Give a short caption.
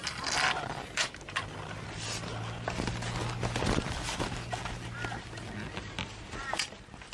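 Scattered sharp clicks and small knocks of a bolt and metal fittings being handled while the bolt is worked into an awning arm's bracket.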